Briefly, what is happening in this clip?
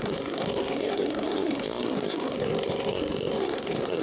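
DLE 20cc single-cylinder two-stroke gas engine of a large model airplane idling.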